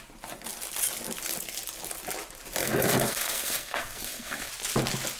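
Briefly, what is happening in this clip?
Clear plastic shrink wrap being peeled and torn off a long cardboard box, crinkling in irregular bursts, with a couple of sharp clicks as the box is handled.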